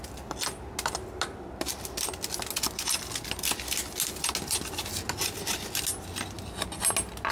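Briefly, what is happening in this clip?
Kershaw Camp 10 machete blade striking and shaving a dry wooden stick in quick, sharp, irregular chops, coming in runs with short pauses.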